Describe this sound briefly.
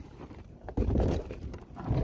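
A cardboard shipping package being opened and handled: irregular thumps and knocks with rustling and scraping of the packaging, and a brighter rustle late on.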